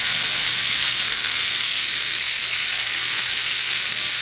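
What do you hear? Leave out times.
Battery-powered TrackMaster toy train running on its track, its small electric motor and plastic gears whirring steadily with a faint low hum underneath.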